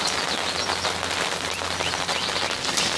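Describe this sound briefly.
Steady rain pattering on the fabric of a hunting ground blind, with many fine drop ticks.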